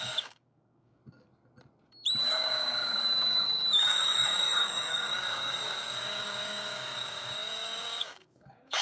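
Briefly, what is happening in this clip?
Handheld power drill whining as it runs a 5/64-inch bit into the gas port of a steel AR-15 barrel, opening the hole out. The drill runs in three stretches.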